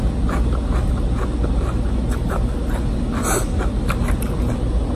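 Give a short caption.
Close-up chewing and crunching of cucumber salad with instant noodles: crisp bites into raw vegetable and wet chewing.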